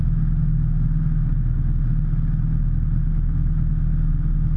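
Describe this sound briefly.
Rotax 912UL four-cylinder four-stroke engine and propeller of a Drifter ultralight droning steadily in flight.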